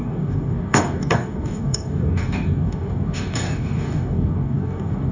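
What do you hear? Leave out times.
Sharp clicks and taps of a small tool and hard plastic parts as a plastic robot figure's leg shell is pried and worked by hand, scattered through.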